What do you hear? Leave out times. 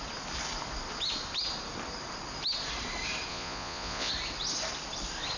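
Small birds calling in short, sharp chirps.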